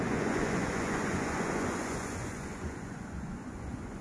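Surf on a sandy beach: a wave breaks and washes up the sand, swelling over the first couple of seconds and then fading as it draws back.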